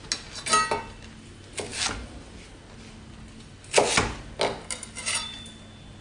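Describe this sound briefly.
Dry, papery onion skin crackling and tearing as a yellow onion is peeled by hand.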